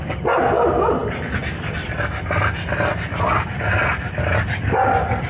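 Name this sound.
dog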